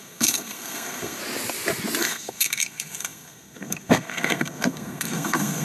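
Handling noise inside a car: a camera being moved about and fingers rubbing over the microphone, with rustling and several sharp clicks and knocks, the loudest about five seconds in.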